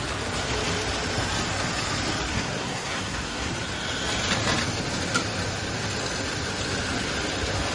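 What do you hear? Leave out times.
Märklin HO model trains running on the layout: a steady whirr of the small locomotive motors and wheels on the track, with a few light ticks.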